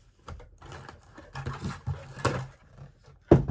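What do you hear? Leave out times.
Cardboard and paper packaging being handled and pulled open: scattered rustles, scrapes and clicks.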